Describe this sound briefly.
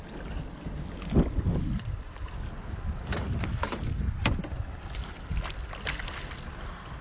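Wind rumbling on the microphone, with scattered sharp splashes and knocks as a hooked redfish thrashes at the surface beside a small boat and a landing net is dipped at it.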